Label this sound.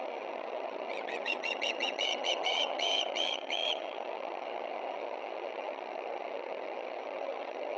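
osprey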